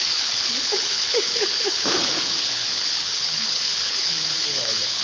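CO2 fire extinguishers being emptied, the gas escaping in a steady, even hiss.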